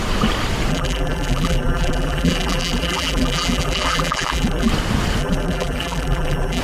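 Small brook trickling and running over a rock step. About three and a half seconds in, a quick run of sharp clicks ends in a louder snap.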